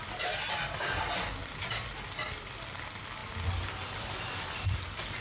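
Clams simmering in their broth in a nonstick wok, bubbling and sizzling steadily. A few light clicks come in the first couple of seconds, and there is a dull knock near the end.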